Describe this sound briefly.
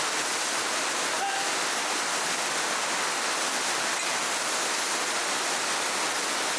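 Shallow river rushing over rocks, a steady rush of water.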